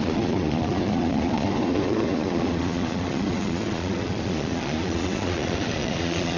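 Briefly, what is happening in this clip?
Double-stack intermodal freight train's well cars rolling past: a steady, loud rumble of steel wheels on rail.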